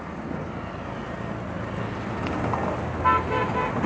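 Steady traffic and city ambience, with a horn starting about three seconds in, sounding in short repeated blasts.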